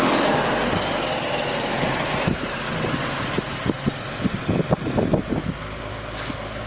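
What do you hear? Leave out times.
Large farm tractor's diesel engine running steadily as the tractor drives away across a maize silage clamp, fading slightly.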